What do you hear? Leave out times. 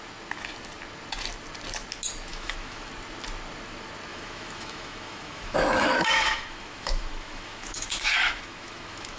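Kitchenware being handled during food prep: dishes, containers and utensils clinking and knocking at an irregular pace.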